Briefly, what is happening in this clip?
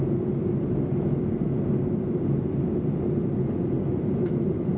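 Steady in-cabin drone of a Boeing 737-800 airliner in flight during its descent for landing: engine and airflow noise with a steady hum running through it.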